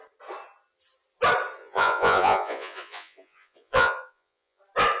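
Dog barking in a string of loud, sharp barks starting about one and a half seconds in, a few in quick succession and then two more spaced apart: an alert bark, as if at a threat.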